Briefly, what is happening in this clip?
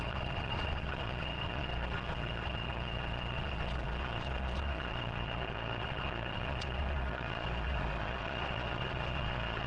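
Mitsubishi Pajero's engine idling steadily.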